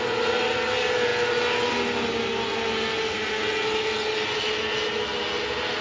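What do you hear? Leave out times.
A pack of winged 600cc micro sprint cars racing around a dirt oval. Their high-revving motorcycle engines make a steady drone that wavers slowly in pitch.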